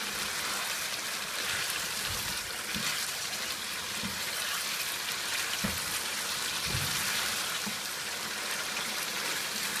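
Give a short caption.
Chicken karahi masala sizzling steadily in oil in a non-stick pan as it is fried down over a high flame, with a spatula knocking against the pan a few times while stirring.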